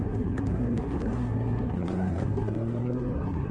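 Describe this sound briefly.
Twin-cylinder adventure motorcycle engine under way on the road.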